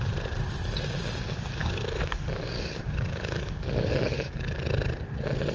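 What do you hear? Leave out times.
Tabby cat purring close to the microphone.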